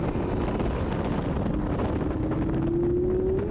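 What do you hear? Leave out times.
Porsche 718 Boxster GTS engine running hard at track speed under heavy wind and road noise.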